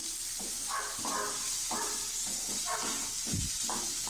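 Diced potatoes and onions sizzling in hot oil in a nonstick pan while a wooden spatula stirs and scrapes them in short strokes, two or three each second, with a dull knock about three and a half seconds in.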